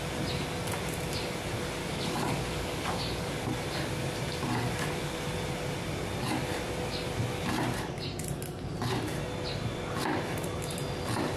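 Kitchen knife chopping garlic on a wooden cutting board: irregular short, sharp knocks about once a second, the loudest about nine and a half seconds in, over a faint steady hum.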